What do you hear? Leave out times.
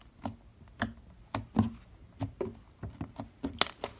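Soft, sticky butter slime made from Playdoh mixed into slime, squished and stretched by hand, giving irregular sharp clicks and pops.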